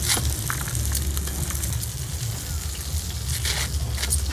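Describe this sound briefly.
Spinach stalks being cut against a large curved blade over a bamboo tray: a few short, crisp cuts.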